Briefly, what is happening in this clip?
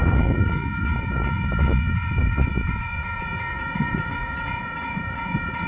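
Level crossing warning bells ringing steadily.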